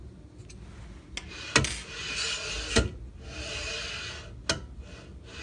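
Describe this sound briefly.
A VORON 1.5 printer gantry pushed back and forth by hand.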